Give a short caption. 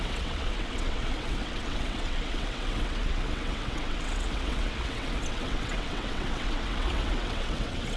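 Steady rushing of running water, like a forest stream, with a few faint crackles from a wood campfire.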